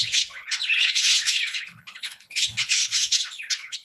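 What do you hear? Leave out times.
A flock of budgerigars chattering and chirping in stretches broken by a few brief silences.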